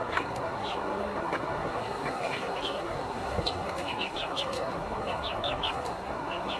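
Young chickens about seven weeks old cheeping: many short, high, downward-sliding peeps scattered throughout, over a steady background hiss.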